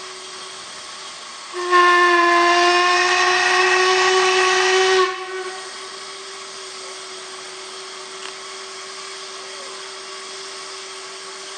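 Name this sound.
steam whistle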